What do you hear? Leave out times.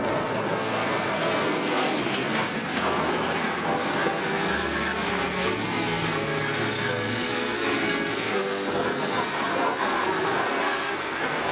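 Steady, dense engine noise of military vehicles, a continuous mechanical din without pauses.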